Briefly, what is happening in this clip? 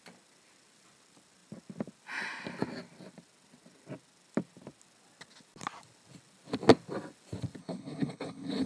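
Hard plastic Schleich animal figures handled by hand on a tabletop: scattered clicks and knocks as they are set down and tapped against the surface, with several longer stretches of rustling and scraping handling noise.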